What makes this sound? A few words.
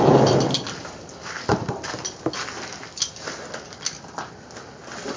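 door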